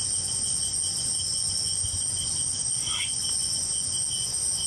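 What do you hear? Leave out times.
Crickets and other night insects chirping steadily over a constant hiss of static from a spirit box radio scanner.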